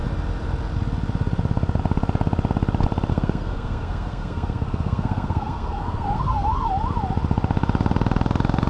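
KTM Duke 200 motorcycle's single-cylinder engine running steadily under the rider. About four and a half seconds in, a siren warbles rapidly up and down for about two seconds.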